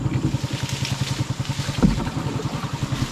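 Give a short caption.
Branches and twigs scrape, snap and knock against a wooden canoe as it is hauled by hand through dense swamp vegetation.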